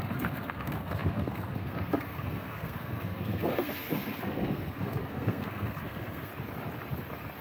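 Wind buffeting the camera's microphone and bicycle tyres rolling over a gravel trail: a steady low rumble sprinkled with small crackles, with a brief louder rustle about halfway through.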